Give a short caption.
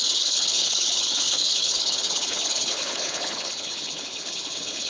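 Garden-scale model train running along the track: a steady high hiss and whirr.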